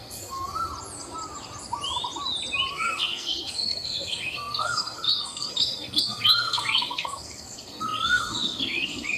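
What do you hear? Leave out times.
Forest birdsong.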